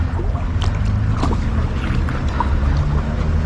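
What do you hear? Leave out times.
Water trickling and lapping around a kayak, with small splashes and a steady low rumble underneath.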